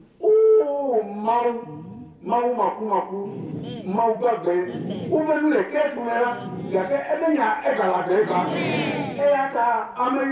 Togbe Tawiah St, Ho, Ghana - church of ARS service: Amen
church of ARS service: Amen